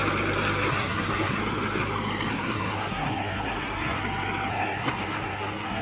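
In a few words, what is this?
tractor engine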